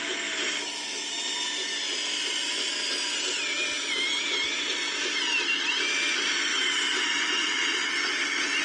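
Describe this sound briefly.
Small electric motors and hydraulic pump of a 1:14 scale RC Liebherr crawler loader whining, the pitch shifting as it works the bucket.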